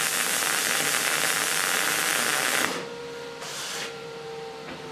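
MIG welding arc from an HTP Pro Pulse 200 running 0.030 wire: a steady, crackling sizzle for about three seconds, then the arc cuts off and only a faint steady hum remains.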